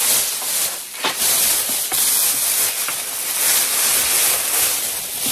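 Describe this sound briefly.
Rustling and handling noise as small items are gathered up to be put into a handbag.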